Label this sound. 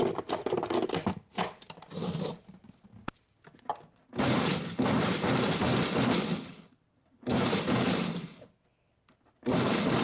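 food processor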